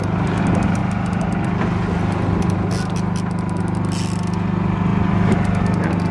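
Boat motor running steadily with a low hum, under rapid light ticking and a few short hissy bursts.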